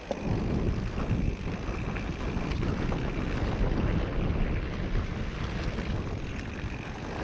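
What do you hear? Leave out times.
A bicycle being ridden on a trail: tyres rolling over the ground with rattles and small clicks, and wind buffeting the microphone.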